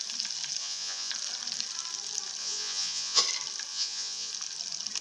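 Murrel fish shallow-frying in oil with masala, a steady sizzle with fine crackling. Two louder sharp clicks stand out, about three and a half and five seconds in.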